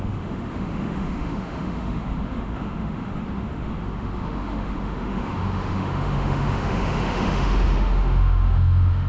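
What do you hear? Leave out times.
Road traffic on a city street: cars and engines running steadily.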